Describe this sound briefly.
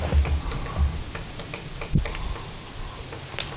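Woodpecker foraging, pecking at bark in scattered, irregular taps.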